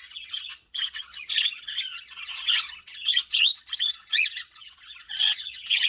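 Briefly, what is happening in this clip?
Lovebirds chattering as they doze side by side: a continuous stream of quick, high chirps and squeaks.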